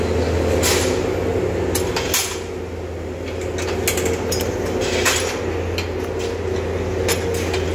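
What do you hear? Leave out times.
Steady low mechanical hum with scattered sharp metallic clanks and knocks, about eight of them, from cows feeding at a steel headlock feed barrier and bumping against it.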